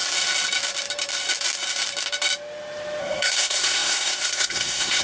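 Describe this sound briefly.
Electric arc welding on steel tube.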